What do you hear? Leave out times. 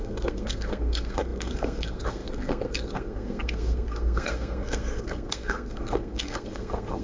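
Close-miked crunchy chewing of mala-spiced chicken breast cartilage, an unbroken run of crisp crackling bites over a steady low hum.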